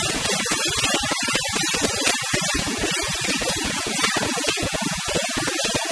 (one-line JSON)
{"title": "Mumbai, Elephanta Island, fighting monkeys", "date": "2011-03-13 15:58:00", "description": "India, maharashtra, Mumbai, Elephanta Island, Monkey, Elephanta Island (also called Gharapuri Island or place of caves) is one of a number of islands in Mumbai Harbour, east of Mumbai, India. This island is a popular tourist destination for a day trip because of the islands cave temples, the Elephanta Caves, that have been carved out of rock.", "latitude": "18.96", "longitude": "72.93", "altitude": "68", "timezone": "Asia/Kolkata"}